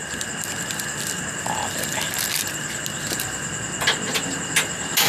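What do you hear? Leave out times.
Scattered small clicks and rustles of small packets and utensils being handled at a counter.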